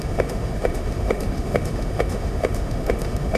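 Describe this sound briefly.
Meccano-built Stirling engine running steadily, its moving parts clicking in an even, unbroken rhythm.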